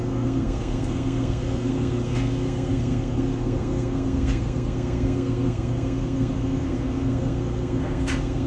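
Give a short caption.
Steady low hum of a quiet room.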